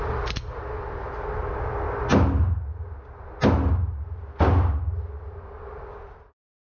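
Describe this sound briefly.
Three pistol shots in an indoor range.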